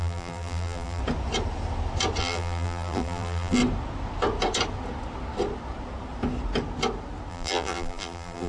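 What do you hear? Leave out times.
Socket ratchet clicking in short, irregular runs as it is worked back and forth, tightening radiator mounting bolts. A low, steady rumble runs underneath.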